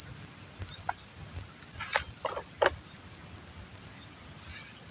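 Domestic fowl clucking a few short times, about two to three seconds in, over a steady high-pitched pulsing buzz.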